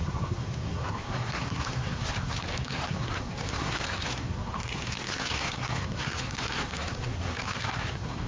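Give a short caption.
Charred, dried banana leaves crinkling and crackling as a leaf-wrapped parcel is peeled open by hand, with many short crisp clicks and crunches.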